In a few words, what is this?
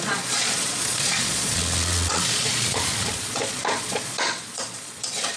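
wok stir-frying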